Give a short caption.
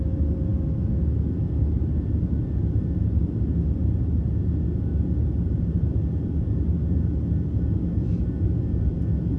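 Cabin noise of a Boeing 737-700 in its initial climb just after liftoff, heard from a window seat over the wing. Its CFM56-7B24 turbofans at derated takeoff thrust and the rushing airflow give a steady, loud low rumble.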